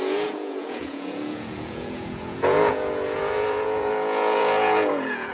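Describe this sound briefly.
Dodge Charger doing donuts, the engine revving up and down over and over as the rear tyres spin and squeal on the pavement.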